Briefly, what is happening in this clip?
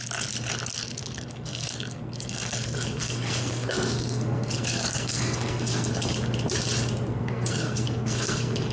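Dry kibble rattling and clattering inside a plastic IQ treat ball as a Maltese puppy noses and rolls it, in irregular clicks throughout.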